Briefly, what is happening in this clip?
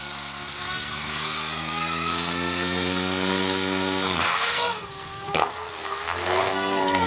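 Tron 7.0 RC helicopter's electric Xnova brushless motor and rotor head whining at a steady pitch as it holds head speed.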